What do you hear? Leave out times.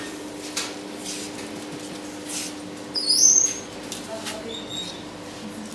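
A steady low electrical hum.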